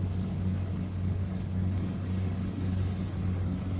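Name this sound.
combine harvester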